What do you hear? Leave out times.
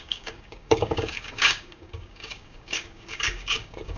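Crisp crackling and squeaky tearing of a red bell pepper being pulled apart by hand, its seeds and core picked out, in many short irregular bursts.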